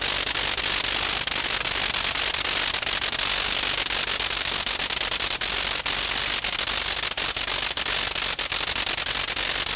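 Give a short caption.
Vintage rotary aero engine running steadily during a ground run, a dense crackling exhaust note over a steady low hum.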